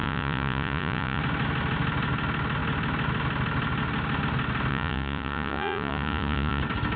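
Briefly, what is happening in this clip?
Farmtrac 45 EPI tractor's diesel engine running steadily under load as it pulls a loaded trolley, its note shifting a few times as the throttle changes.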